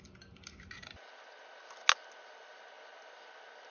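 An egg cracked against the rim of a glass bowl: one sharp tap about two seconds in, with a fainter tick just before it, over low room tone.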